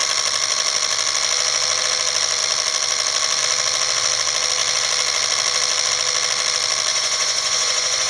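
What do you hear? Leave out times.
Film projector running: the steady, rapid clatter of its film-advance mechanism together with its motor.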